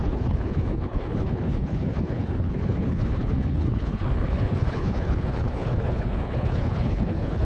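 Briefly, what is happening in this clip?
Sodi RX-8 kart's 270cc four-stroke engine running hard on track, its pitch rising and falling with the corners, under a heavy, steady rushing noise on the helmet-mounted camera.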